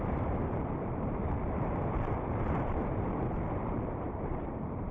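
Loud, steady wind rush and rumble on the microphone of a camera on a mountain bike riding fast down a rough dirt trail.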